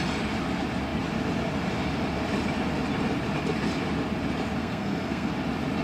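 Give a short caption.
A freight train's cars rolling past steadily, steel wheels running on the rails.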